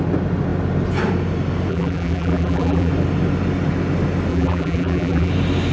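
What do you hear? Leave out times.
Steady low drone of a cargo ship's machinery running while its Thomson cargo derrick is worked, with a few short metallic clanks and knocks scattered through.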